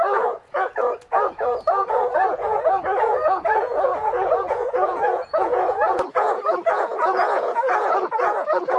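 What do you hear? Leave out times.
A pack of coonhounds baying at a tree, several dogs calling at once and overlapping. This is a tree bark, the sign that they have a mountain lion treed above them.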